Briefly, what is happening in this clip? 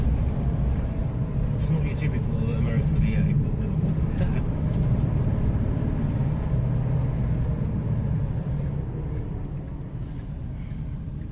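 Chevrolet Corvair's rear-mounted air-cooled flat-six heard from inside the cabin on the move, a steady engine note with road noise.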